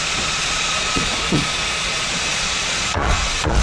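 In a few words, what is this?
hammer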